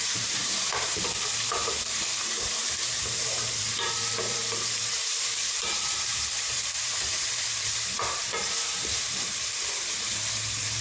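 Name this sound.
frying onions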